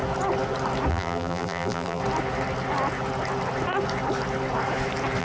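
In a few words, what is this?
puppy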